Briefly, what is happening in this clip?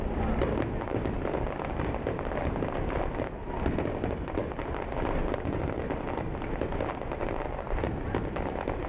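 Fireworks finale barrage: aerial shells bursting in rapid, unbroken succession, a dense, loud stream of bangs and pops with no pause.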